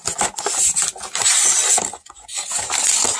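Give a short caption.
Cardboard box packaging being pulled open and torn by hand.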